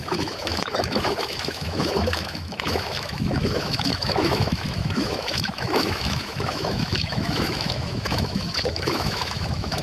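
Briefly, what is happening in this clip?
Water splashing and lapping at a kayak's hull as it is paddled, in irregular strokes, with a steady high-pitched drone underneath.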